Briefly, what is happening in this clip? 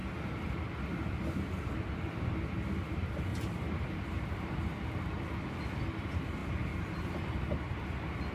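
Cabin noise inside a moving Narita Express train: a steady low running rumble, with a few faint clicks.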